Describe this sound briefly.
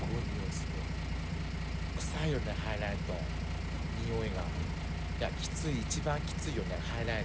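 Truck engine idling steadily, a continuous low hum that does not change. The truck is a blue box-bodied garbage truck, and it gives off the strong smell remarked on just before.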